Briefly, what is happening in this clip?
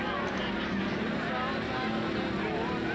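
An engine running steadily with a low drone, under the chatter of a crowd of onlookers.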